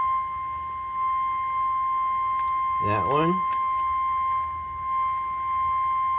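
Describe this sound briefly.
Steady test tone from the Zenith 7S529 radio's speaker, with a low hum under it: the modulated 455 kc signal-generator signal used for IF alignment, here being peaked stage by stage.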